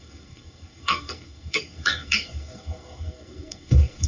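Small toys being handled on a tabletop: a few light, sharp clicks and taps, then a duller thump near the end as the plush toy is picked up.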